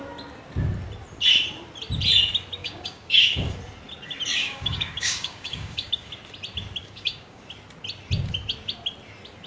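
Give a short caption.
Young chicks peeping in short, high chirps, repeated throughout.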